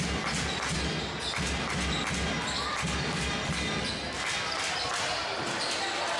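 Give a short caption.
A basketball being dribbled on a hardwood court in a sports hall.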